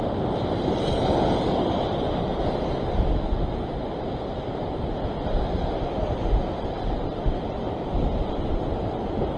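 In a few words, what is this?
ocean waves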